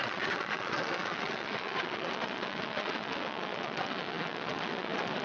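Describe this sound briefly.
Large-scale model train rolling past close by.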